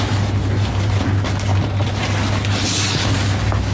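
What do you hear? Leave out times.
Soft silk saree fabric rustling as it is flipped over and smoothed flat by hand.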